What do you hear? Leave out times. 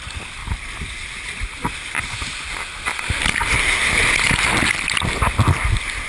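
Water rushing and splashing down an open waterslide flume under inflatable tubes, with many sharp knocks and bumps against the action camera.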